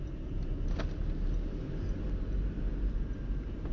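Car running and road noise heard from inside the cabin while driving, a steady low rumble, with a single sharp click about a second in.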